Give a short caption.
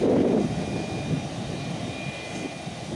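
Distant jet engine noise from a Boeing 757 freighter rolling down the runway, a low, uneven rumble.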